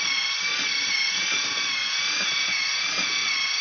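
Small battery-powered DC gearmotor in a 3D-printed walking toy robot running, giving a steady high whine that wavers slightly in pitch as the robot walks.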